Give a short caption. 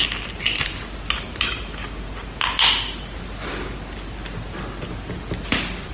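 Small plastic cosmetic containers clicking and tapping as they are handled and opened.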